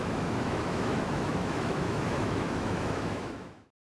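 Steady rush of flowing water, fading out quickly near the end.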